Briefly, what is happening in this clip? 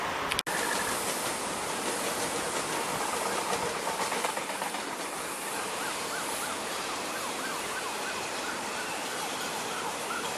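Steady city traffic and rail noise from metro trains running on open track, with an emergency siren wailing in the mix.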